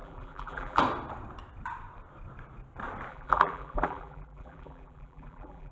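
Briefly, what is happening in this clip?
Airsoft pistol shots exchanged in a bare concrete stairwell.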